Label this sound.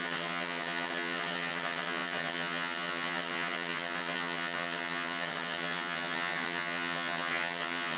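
folding machine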